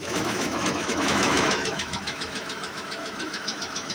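Multi-needle quilting machine running, stitching covering fabric and insulation batting together: louder for the first two seconds or so, then settling into a steady, fast, even clatter.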